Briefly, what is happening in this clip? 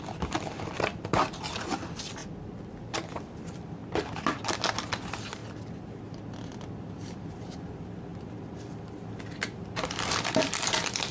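A paperboard box being opened and its cellophane packets handled: rustling and crinkling of plastic wrap and paper, with short tearing sounds. It comes in several separate bursts.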